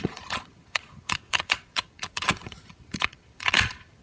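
Plastic clicks and clacks of a Rubik's 2x2 cube being turned by hand through a move sequence, irregular, with one louder clack near the end.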